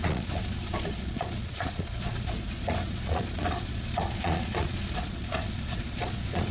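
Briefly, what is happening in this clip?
Fried rice with egg sizzling faintly and steadily in a nonstick frying pan, with irregular knocks and scrapes of a utensil stirring the rice against the pan.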